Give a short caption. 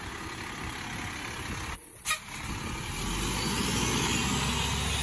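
Fire engine's diesel engine running as the truck drives slowly past.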